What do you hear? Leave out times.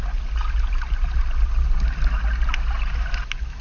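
Underwater water sound.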